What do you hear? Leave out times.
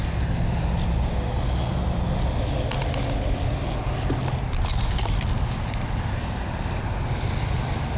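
Steady low rumble of road traffic.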